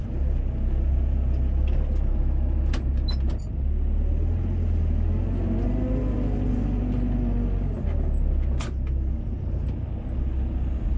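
Doosan DX55 mini excavator's diesel engine running steadily under load as the boom and bucket work, heard close up from the cab. A higher whine comes in for a couple of seconds about midway, and there are a few sharp clicks.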